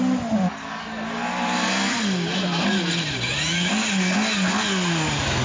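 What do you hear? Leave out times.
Volvo 240 rally car engines at high revs, two cars one after the other.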